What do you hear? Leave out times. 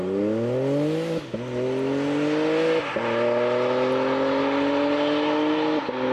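Tuned performance cars with aftermarket sport exhausts accelerating hard, the engine note climbing and dropping back at each upshift.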